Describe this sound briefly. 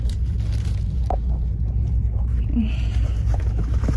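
Plastic-wrapped packs of gift tissue paper rustling and crinkling as they are handled.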